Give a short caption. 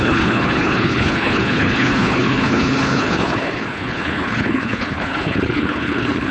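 Triumph Scrambler 1200 XC's parallel-twin engine under way in traffic, rising in pitch as it accelerates and dropping at each gear change, several times over.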